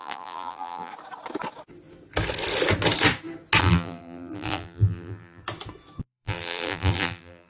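Pentax 67II camera body being handled and worked on the bench: several separate bursts of mechanical clacking and rattling, each up to about a second long, the loudest and deepest about three and a half seconds in.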